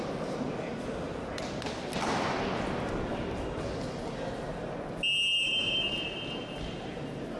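A referee's whistle gives one short blast to start a freestyle wrestling bout, over the murmur of a crowd in a large hall. A single thud comes about two seconds in.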